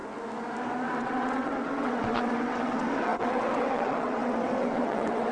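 ITC touring-car racing engine at speed, holding a steady note that wavers slightly in pitch. A brief low thump comes about two seconds in.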